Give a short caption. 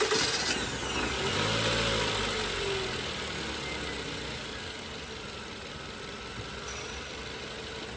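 Toyota RAV4 engine being started.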